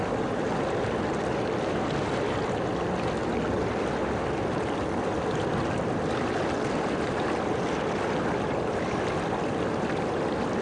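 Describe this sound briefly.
Steady rushing water, an even wash of noise with no separate splashes or other events.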